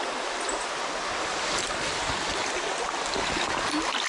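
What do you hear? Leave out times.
Shallow, clear stream running over a stony bed: a steady rush of water.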